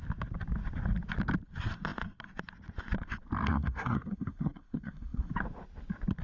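Wind buffeting the microphone of a head-mounted camera, with many irregular knocks and rustles as diving gear and hose are handled.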